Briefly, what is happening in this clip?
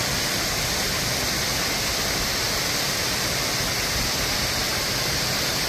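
Mountain stream rushing over rocks and small cascades, a steady even rush of water.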